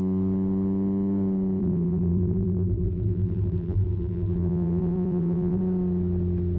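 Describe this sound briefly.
Can-Am Ryker 900's Rotax three-cylinder engine running through an aftermarket Silber turbo exhaust with the baffle out, under way on the road. It mostly holds a steady note.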